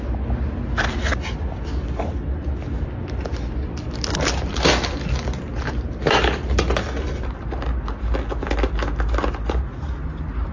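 Paper crinkling and tearing as a paper cup wrapped in paper is crumpled and then torn at by a small dog. The crinkles come in sharp clusters, the loudest a little under six and a half seconds in.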